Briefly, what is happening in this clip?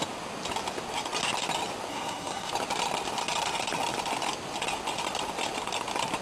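Rustling of a fabric stuff sack, with irregular small clicks and knocks from a Coleman Max nested camp cook set as it is pulled out by hand, over a steady background hiss.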